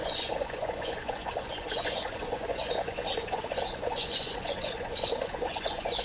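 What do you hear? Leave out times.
Water pouring and trickling steadily into a small fish pond, a continuous splashing.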